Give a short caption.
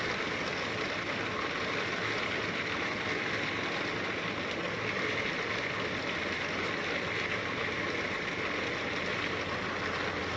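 Walnut hulling machine running with a load of walnuts churning in its drum as the green hulls are stripped off.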